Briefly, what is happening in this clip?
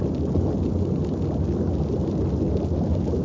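Underwater ambience: a steady low rumble with faint crackling clicks throughout.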